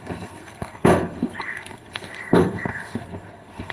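A hand mixes thick urad dal flour batter in a stainless steel bowl, with soft squishing and light ticks against the metal. Two loud knocks of the steel bowl come about a second and a half apart.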